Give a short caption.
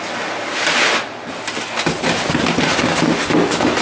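A square of carpet is dragged and lifted off a wooden workbench, rustling and scraping.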